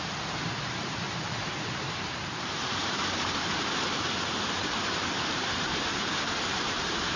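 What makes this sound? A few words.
waterfall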